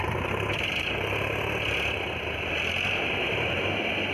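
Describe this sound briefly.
Diesel tractor engines running steadily with a low drone while one tractor pulls another out of mud on a chain.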